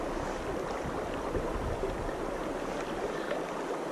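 Steady outdoor background hiss, even and unchanging, with no distinct sounds standing out.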